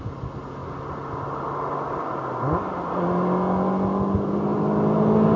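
A Caterham Seven sports car approaching, its engine note rising in pitch and growing steadily louder as it accelerates, with a sudden jump up in engine pitch about two and a half seconds in.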